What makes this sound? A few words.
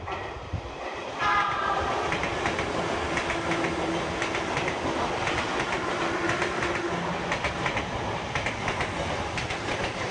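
train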